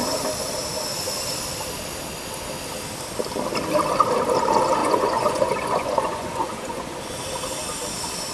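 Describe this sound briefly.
Scuba diver breathing through a regulator underwater, heard through the camera housing.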